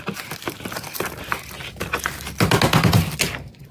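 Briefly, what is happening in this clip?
Restocking ASMR: quick clicks, taps and light knocks of packaged snacks, juice boxes and squeeze pouches being set into clear plastic storage bins, with packaging rustling now and then.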